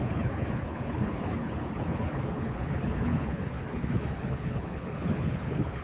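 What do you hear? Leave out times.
Steady road and engine rumble of a vehicle driving along a highway.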